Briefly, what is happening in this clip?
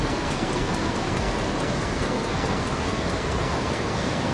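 Steady rushing of river water at a weir, an even noise with no breaks.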